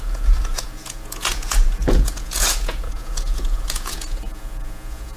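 Foil wrapper of a Panini Absolute football card pack being torn open and crinkled by gloved hands: a string of short rips and rustles, loudest in the middle, dying away near the end.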